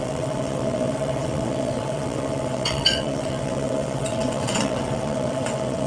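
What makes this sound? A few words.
kitchen sounds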